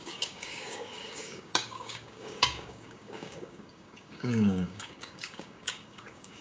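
Chopsticks clicking against plates and bowls as two people eat, a few scattered sharp clinks. A short voiced sound from one of the eaters just before four and a half seconds in.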